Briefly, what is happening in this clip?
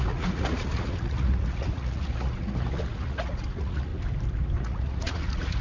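Wind buffeting the microphone as a steady low rumble over the wash of sea water, with scattered faint ticks.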